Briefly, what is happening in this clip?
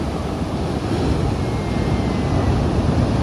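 Ocean surf washing onto the beach.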